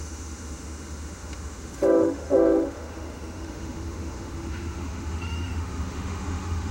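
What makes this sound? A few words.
train horn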